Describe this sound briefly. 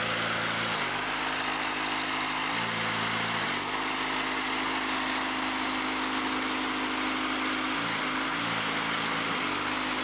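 Four-cylinder John Deere diesel engine on a Compton nut and prune tree-shaker harvester running steadily. Its note steps up and down in pitch several times.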